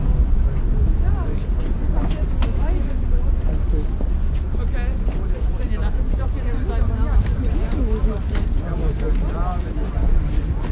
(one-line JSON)
{"title": "cologne, neumarkt, strassenbahnhaltestelle", "date": "2009-01-21 15:50:00", "description": "strassenbahnhaltestelle am frühen abend, feierabendverkehr, durchsagen, schritte, konversationen im vorübergehen\nsoundmap nrw: social ambiences/ listen to the people - in & outdoor nearfield recordings", "latitude": "50.94", "longitude": "6.95", "altitude": "56", "timezone": "Europe/Berlin"}